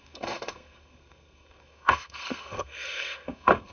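Handling noises: two sharp knocks about a second and a half apart, the first the louder, with soft rustling between them.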